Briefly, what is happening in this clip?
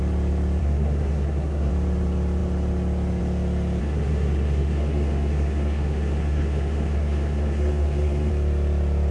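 2011 Mokai motorized kayak's single-cylinder four-stroke engine running steadily under way.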